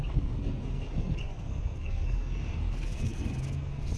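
Steady low engine rumble, like a motor vehicle running nearby, with a short hiss about three seconds in.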